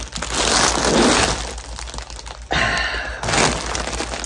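Plastic packaging crinkling and rustling as a bagged hammock is handled and set down on a table, with a sharp knock about one and a half seconds in.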